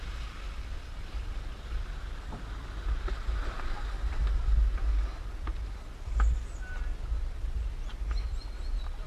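Gusty wind buffeting the microphone of a body-worn camera while its wearer walks, with a few light knocks of footsteps.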